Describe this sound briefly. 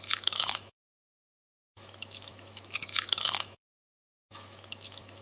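Crispy air-fried chicken skin crackling and crunching as tongs press and tear into a chicken leg.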